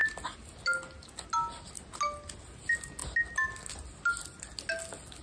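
Wind chime tinkling: single bright chime notes at scattered pitches, each ringing briefly, about two a second.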